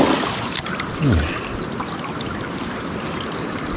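River water running steadily, with a sharp click a little under a second in and a short low sound falling in pitch just after a second.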